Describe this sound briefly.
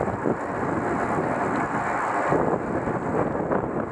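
Wind buffeting a helmet-mounted camera's microphone on a road bike riding at speed, a steady, dense rush.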